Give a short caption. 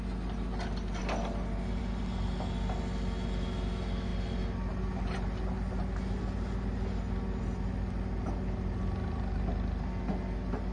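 Diesel engines of an excavator and a six-wheel tipper lorry running steadily.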